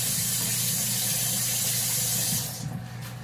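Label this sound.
water tap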